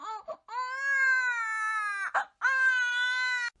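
An infant crying: a few short fretful cries, then two long wails, each lasting more than a second, with a brief gap between them.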